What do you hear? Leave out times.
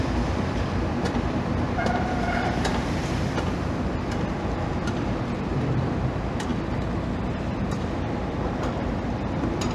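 Demolition excavator working.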